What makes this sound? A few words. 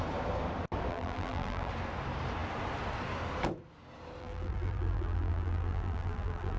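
vehicle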